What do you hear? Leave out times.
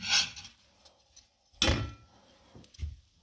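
Metal tongs clinking and scraping against a cast-iron skillet as slices of pan-toasted bread are lifted out, a handful of separate short clatters with quiet between them.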